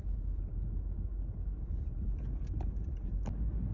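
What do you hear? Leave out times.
Inside a car driving on snow-covered roads.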